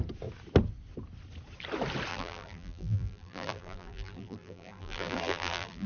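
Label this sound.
water splashing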